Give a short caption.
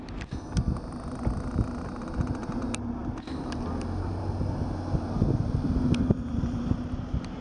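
Road traffic: vehicle engines idling and moving slowly, a steady low hum throughout, with wind rumbling on the microphone and a few sharp knocks.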